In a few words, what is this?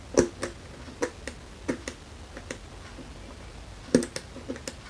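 wall clock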